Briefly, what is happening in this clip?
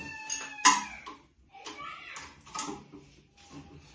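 Closet frame tubes squeaking as they are twisted and pushed into plastic connectors: a few short squeaks, with sharp clicks and knocks as the tubes seat.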